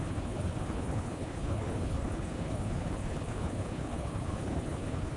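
Waterfall in full flow, a wide curtain of water crashing over rock into a pool, making a steady rushing noise that fades out near the end.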